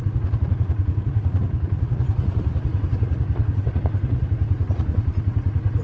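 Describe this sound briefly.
ATV engine running at a steady low speed as the quad crawls over a rocky trail, a constant low drone that barely changes in level.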